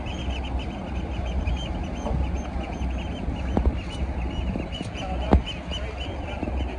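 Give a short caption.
Low steady rumble of fishing boats motoring across the harbour.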